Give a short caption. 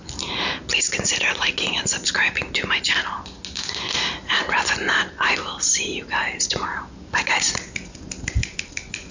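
Close whispering, broken up by quick, sharp clicks of long fingernails tapping on decorations.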